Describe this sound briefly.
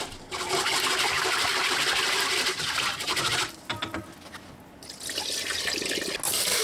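Tap water running and splashing into a stainless steel bowl of rice being washed, the rice swished through the water.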